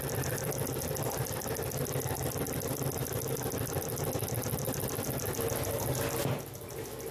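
Homemade microwave-transformer pulse motor running, its magnet rotor spinning past the coil with a fast, even pulsing of about seven beats a second. A sharp click comes near the end, after which the sound is much quieter.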